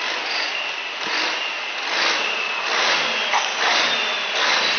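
Diesel engine of a farm-stock pulling tractor running while hooked to the pulling sled, getting louder about three seconds in as it is throttled up.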